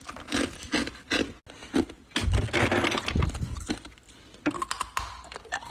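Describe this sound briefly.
Hard ice being bitten and chewed close to the microphone: a dense, irregular run of sharp cracks and crunches, with heavier bursts now and then.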